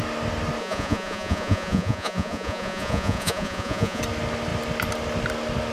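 A steady background hum with faint, scattered light clicks and handling noise as a small screwdriver turns the screws out of a model train tender's body.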